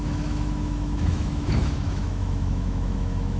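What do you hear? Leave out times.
ADL Enviro350H bus engine running hard, heard from inside the saloon: a steady low drone with a whine that drifts in pitch, and scattered knocks and rattles from the bodywork. The uploader calls the engine thrashy and unhealthy.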